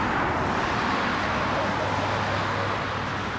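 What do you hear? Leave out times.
Steady road-traffic noise, car tyres passing and slowly swelling and fading.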